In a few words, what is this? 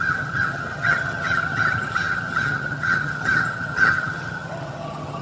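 animal call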